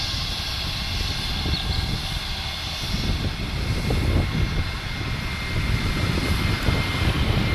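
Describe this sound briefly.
IndiGo Airbus narrow-body jet's engines running at low power while it taxis on the runway: a steady distant whine over a low rumble.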